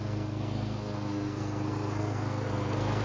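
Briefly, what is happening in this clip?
Craftsman 6.0 push mower's single-cylinder four-stroke engine running steadily while it cuts grass, on a test cut after an engine swap.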